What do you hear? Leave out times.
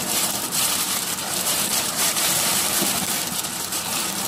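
Wooden spoons stirring and scraping sticky rice mixed with tuna and mayonnaise in a glass bowl, with light clicks.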